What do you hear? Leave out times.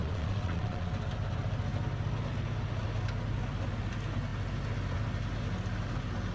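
Tractor engine running steadily while it powers a Cropking rotavator (rotary tiller) tilling soil, with a strong low hum. The sound slowly grows fainter over the stretch.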